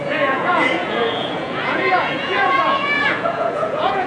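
Several voices calling out over one another, as players and the sideline call during a flag football play.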